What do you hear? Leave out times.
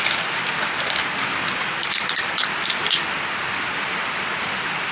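Wood campfire crackling steadily with an occasional small pop.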